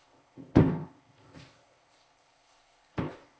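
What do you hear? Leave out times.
Metal parts of a cast-iron Famco No. 3 arbor press being handled at its head and pinion.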